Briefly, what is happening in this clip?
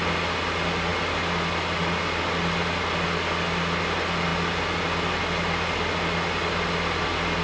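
Steady low hum under a constant hiss, unchanging throughout.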